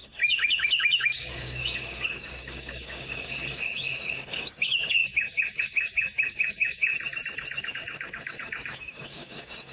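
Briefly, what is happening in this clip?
Small songbirds singing: a continuous run of high chirps and fast trills.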